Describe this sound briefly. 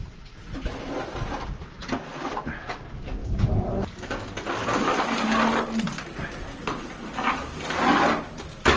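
Manure scraper pushed along a wet concrete barn aisle, scraping in irregular strokes with a few knocks of the blade and handle.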